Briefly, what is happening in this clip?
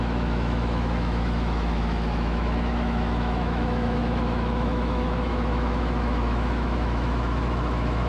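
Tractor diesel engine running steadily under load while pulling a rotary tiller whose blades churn the soil, heard from close beside the machine.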